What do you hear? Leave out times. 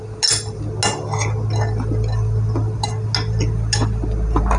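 Close-up eating sounds.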